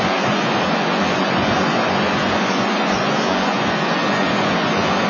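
Busellato nested-based CNC router machinery running: a loud, steady rushing noise with a constant low hum beneath it.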